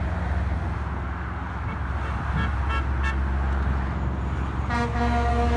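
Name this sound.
truck horn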